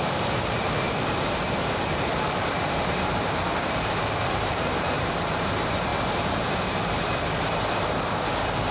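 Olive oil mill machinery running: a loud, steady mechanical drone with a low hum and a thin, steady high whine.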